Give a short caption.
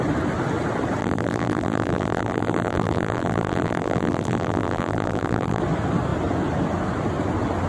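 Shallow stream rushing and splashing over rocks, a steady, even water noise.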